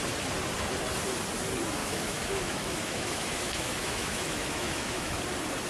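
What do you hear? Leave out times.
Steady, even hiss of rain falling and fountain water splashing, with no let-up.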